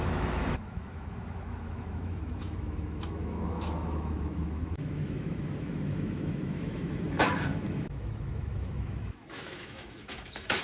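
Steady low rumble of traffic and vehicles, with a sharp click about seven and a half seconds in. Near the end comes a metallic clatter and rattle as a plastic-and-metal shopping cart is pulled out of a row of nested carts.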